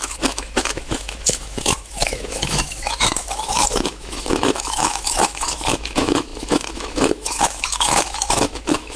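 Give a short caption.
Ice being chewed and crunched in the mouth, close to the microphone: a continuous run of crisp cracks and crunches with no pause.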